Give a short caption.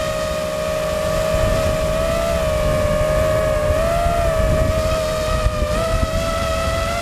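Quadcopter's brushless motors and propellers whining in flight, heard from the onboard camera: one steady high tone that wavers slightly up and down as the throttle changes, with a low rushing noise underneath.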